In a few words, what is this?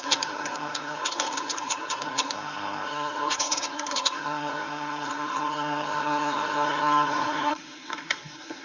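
miter saw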